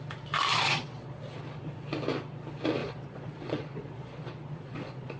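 A person biting into a crunchy kerupuk (Indonesian fried cracker): one loud crunch about half a second in, then several softer chewing crunches, fading.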